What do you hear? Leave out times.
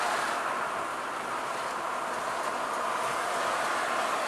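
Steady road noise of a car driving along, tyres and wind heard from inside the cabin.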